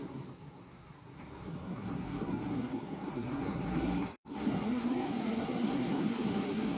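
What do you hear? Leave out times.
Diesel engine of a JCB 3DX backhoe loader working.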